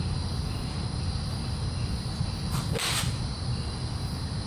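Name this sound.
golf shot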